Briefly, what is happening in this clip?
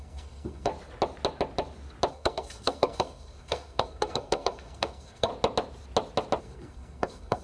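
Chalk writing on a blackboard.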